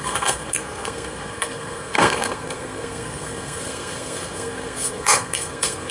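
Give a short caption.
A string of sharp clicks and snaps over a quiet room hum: a few scattered ones.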